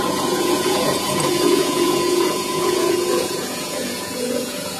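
I-Taner 3-in-1 chaff cutter's grain-grinding attachment running, driven by its electric motor and milling pearl millet (bajra) into fine flour: a steady rushing whir with a few faint steady tones in it.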